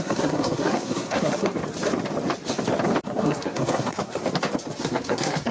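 Commotion of a jostling crowd on foot: a dense, steady jumble of noise with many short knocks and clicks.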